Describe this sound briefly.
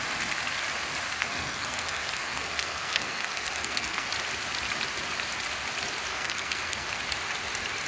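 Heavy rain falling on forest trees and foliage: a steady, even hiss with scattered drop ticks.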